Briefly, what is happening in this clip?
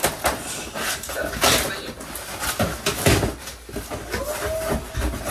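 A large cardboard shipping box being opened by hand: flaps pulled up and folded back, the cardboard rustling and crackling, with several sharp cracks and knocks.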